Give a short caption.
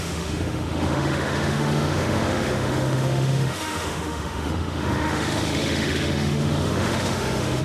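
Mack prime mover's V8 diesel engine pulling a bulldozer on a low loader, heard from close behind its twin exhaust stacks.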